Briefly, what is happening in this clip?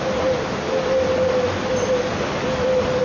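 A steady hum on one pitch that wavers slightly, over a faint background hiss.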